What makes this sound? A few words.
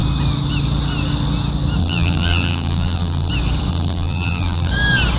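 birds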